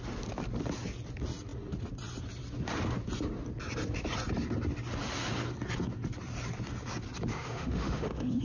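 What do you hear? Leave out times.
Polystyrene foam packing blocks scraping and rubbing against a cardboard box as they are pulled out of it, a tight fit, with uneven scratchy rubs and small knocks.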